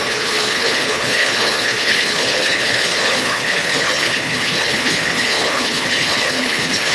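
Kinetic sculpture made of bicycle parts running, its mechanism giving off a steady, rasping mechanical noise.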